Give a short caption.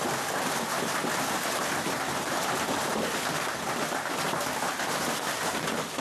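Heavy hailstorm: hailstones and heavy rain falling hard, a dense, steady crackle of countless small impacts.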